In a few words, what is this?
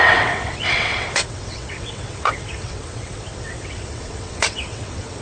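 laughter, water splashing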